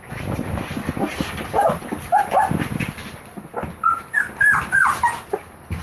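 Labrador Retriever puppies, about 25 days old, whimpering and squeaking in short high calls as they jostle to nurse, a few about two seconds in and a cluster of short falling squeals in the second half, over soft scuffling.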